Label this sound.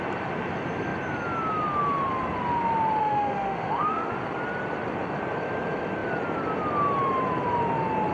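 siren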